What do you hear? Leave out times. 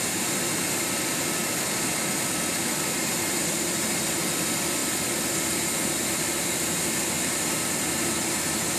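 Boeing 737 Business Jet's turbofan engines running at idle: a loud, steady whine over a high hiss.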